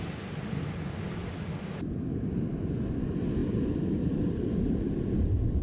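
Ocean surf breaking and washing up a sandy beach, with wind buffeting the microphone. The high hiss drops off suddenly about one and a half seconds in, and a heavy low wind rumble grows near the end.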